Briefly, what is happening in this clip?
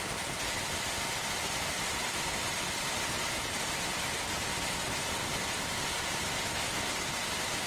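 Steady mechanical running noise: an even hiss with a constant high-pitched hum, unchanging throughout, with no revving.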